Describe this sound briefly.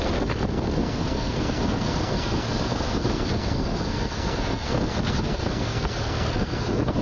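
BMW R1200GS boxer-twin engine running while the motorcycle is ridden, mixed with steady wind rumble on the microphone.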